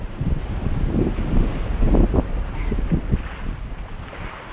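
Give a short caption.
Strong wind buffeting the microphone in gusts over the rush of breaking waves.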